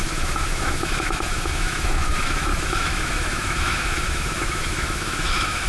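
Dirt bike engines idling together at a start line, a steady low rumble with a few light clicks about a second in.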